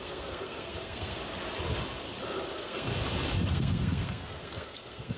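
Wind buffeting the camera microphone in the open air, with an uneven low rumble that swells into a stronger gust about two and a half to three and a half seconds in.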